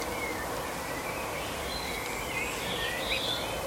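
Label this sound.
songbird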